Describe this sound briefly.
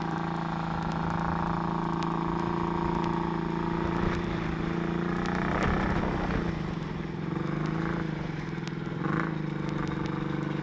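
ATV engine running hard and revving as the four-wheeler churns through deep mud, its pitch rising and falling again and again.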